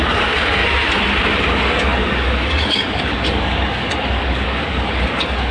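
Steady background hiss with a low rumble, overlaid by a few short clicks and smacks of someone eating fish and rice with his hands, the sharpest about two and a half seconds in.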